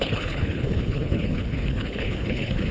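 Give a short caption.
Downhill mountain bike running over a rocky dirt trail, with tyre and frame rattle and wind rushing over the helmet camera.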